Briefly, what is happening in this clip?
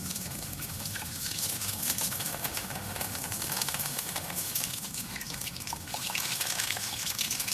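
Engine coolant pouring in a steady stream from the opened coolant drain bolt of a 2006 Yamaha YFZ450's engine.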